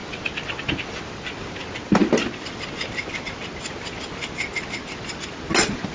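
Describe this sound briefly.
A stripping tool and comb raked through a West Highland white terrier's wiry coat during hand-stripping: faint, rapid scratching in short spells.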